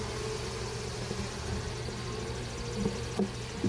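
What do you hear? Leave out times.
Honeybees humming steadily around an open hive.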